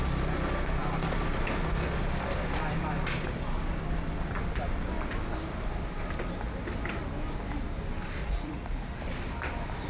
Walking through the market in a different way, Traffic Sound, Various shops sound
Sony PCM D50+ Soundman OKM II